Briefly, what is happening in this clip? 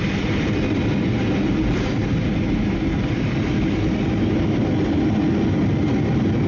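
Boeing 757-200 jet engine and airflow roar heard inside the cabin over the wing as the airliner lands, steady throughout.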